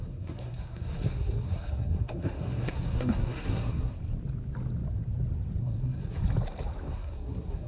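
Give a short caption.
Wind buffeting the microphone.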